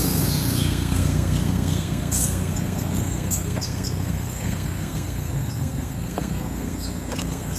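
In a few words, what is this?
animal calls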